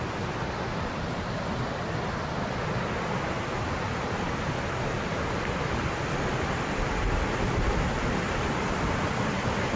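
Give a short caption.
Steady rush of river water pouring over granite cascades and small waterfalls.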